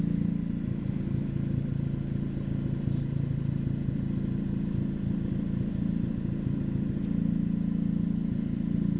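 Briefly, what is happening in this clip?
A car engine running steadily at low revs, a continuous hum that shifts pitch slightly a couple of times, with a few faint clicks.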